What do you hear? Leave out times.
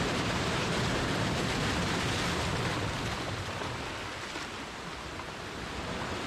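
Sea swell washing in on a rocky shore, rising and easing in slow surges, with a heavy swell running.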